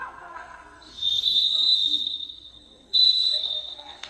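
Referee's whistle blown twice: a long blast about a second in, then a second blast starting sharply near the end, both at a steady high pitch.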